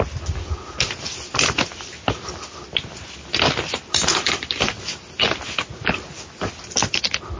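Footsteps crunching on railway track ballast: sharp gravel crunches and small stone clicks, roughly one step every two-thirds of a second.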